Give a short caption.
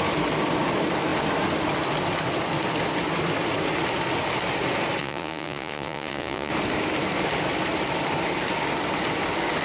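Lionel O-gauge model trains running on three-rail track: a steady whir of motors and rolling wheels.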